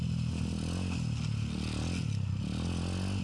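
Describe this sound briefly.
Motorcycle engine running under way as the bike rides along, its pitch dipping and climbing several times with throttle and gear changes, over a steady rush of noise.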